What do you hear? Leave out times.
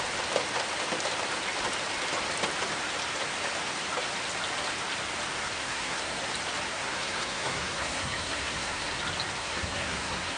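Heavy rain falling steadily in a summer downpour, a dense even hiss of rain with a few sharper drop ticks here and there.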